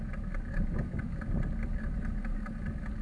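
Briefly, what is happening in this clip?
Bicycle rolling over paved campus walkways, heard through a bike-mounted camera: a continuous low rumble of tyres and frame vibration, with a faint steady hum above it and occasional short knocks from bumps and pavement joints.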